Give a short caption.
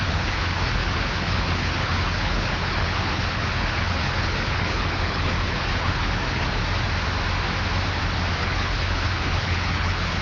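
Cessna 140A's engine and propeller droning steadily in flight, under a constant rush of air noise; the engine is breaking in a newly installed cylinder.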